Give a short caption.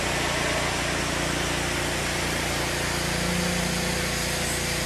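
Pressure washer running and spraying a high-pressure jet of water: a steady motor hum under a wide, even hiss of spray.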